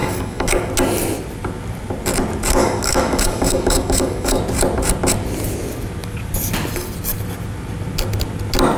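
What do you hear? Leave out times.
Small hand chisel cutting and scraping antler in short pushing strokes: faint, irregular scratchy strokes that come in clusters.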